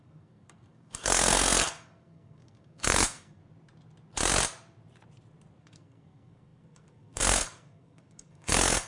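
Cordless impact driver run in five short bursts, tightening the bolts that lock down the rear axle shafts of a snowmobile suspension skid. The first burst is the longest; the others are brief, with pauses between them.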